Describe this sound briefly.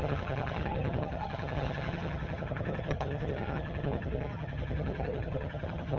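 A fishing boat's engine running steadily, with men's voices calling out over it at times.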